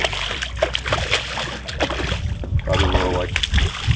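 A hooked snook of about 18 to 20 inches thrashing at the surface beside the boat, a quick run of sharp splashes.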